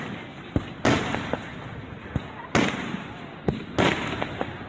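Aerial firework shells bursting overhead: four loud booms, each echoing away, with smaller sharp pops in between.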